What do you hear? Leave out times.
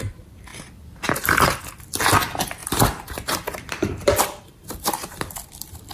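Slime being stretched and folded in the fingers, close up, making irregular sticky crackling and tearing sounds, mixed with clicks of small plastic containers being handled.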